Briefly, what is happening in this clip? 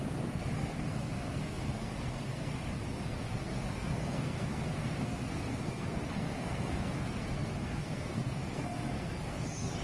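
Electric bumper cars driving around the rink: a steady low rumble of motors and wheels on the floor.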